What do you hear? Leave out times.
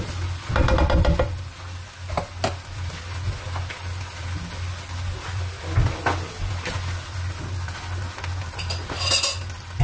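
Chopped tomatoes and chicken pieces sizzling in a nonstick wok as they are stirred with a plastic spatula. Short knocks and scrapes of the spatula against the pan come throughout.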